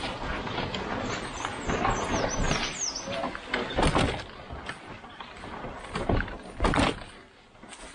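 Plastic NuCanoe kayak hull brushing and scraping through tall grass, with a few hollow knocks on the hull, the loudest about six and a half seconds in.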